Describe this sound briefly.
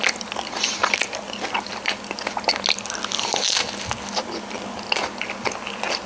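Soft, irregular crackling and crunching clicks close to the microphone.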